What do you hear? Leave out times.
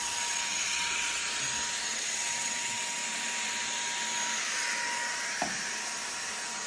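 Teqqo Powerstick Plus cordless stick vacuum running and sucking along the floor and skirting.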